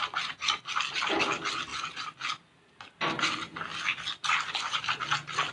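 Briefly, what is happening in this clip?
A metal spoon stirring and scraping a mixture of PVA glue and borax activator in a bowl as it thickens into slime, in quick repeated strokes with a couple of short pauses.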